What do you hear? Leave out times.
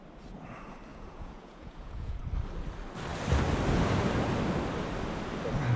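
Surf breaking on a sandy beach.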